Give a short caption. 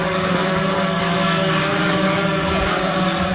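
A steady motor-like drone: a low hum with several slowly wavering higher tones.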